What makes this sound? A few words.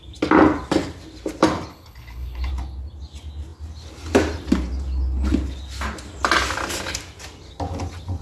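drill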